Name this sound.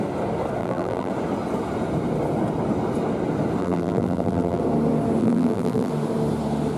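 train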